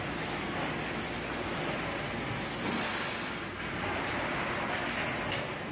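Steel drum beading machine running, its grooved rollers turning a steel drum shell and pressing rolling rings into it: a steady mechanical rumble of factory machinery. The higher hiss drops away about three and a half seconds in.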